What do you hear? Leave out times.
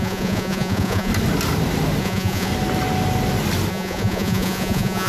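Steady din of a garment factory sewing floor: many industrial sewing machines running together in a continuous hum and rattle.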